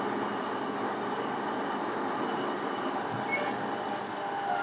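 Running noise heard from inside a JR East E233 series electric commuter train's motor car (MoHa E233-1425): a steady rumble of wheels on rail with a few faint steady tones over it.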